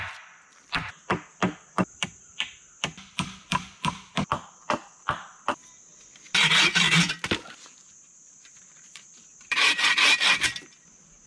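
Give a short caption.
Hand tools working wood.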